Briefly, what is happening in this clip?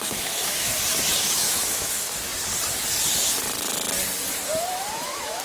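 Steady outdoor hiss of wind and street noise.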